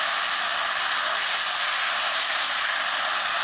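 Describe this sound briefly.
Tractor running steadily while its mounted round-bale wrapper turns a bale of haylage and winds plastic stretch film around it, heard as an even, unbroken mechanical noise.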